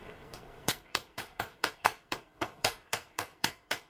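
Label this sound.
planer housing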